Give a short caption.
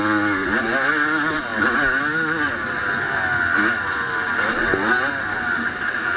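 1989 Honda CR250's single-cylinder two-stroke engine at race pace, revving up and easing off again and again, its pitch climbing and dropping several times through the gears, heard from on the bike.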